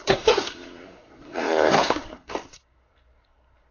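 Dread Fafnir Beyblade bursting apart in a plastic stadium: sharp clacks about a third of a second in, then a pitched whirring rattle as the loose pieces and the remaining top spin and skid, ending in a few clicks.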